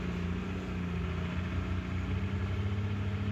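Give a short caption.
Heavy diesel trucks' engines labouring uphill under load, a steady low drone that drifts slowly in pitch as they crawl up the grade, pouring out thick smoke.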